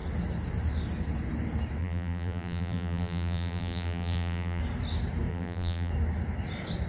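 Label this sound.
birds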